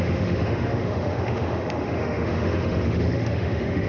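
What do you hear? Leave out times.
Diesel engine of a heavy earthmoving machine running steadily under load, getting a little louder a couple of times.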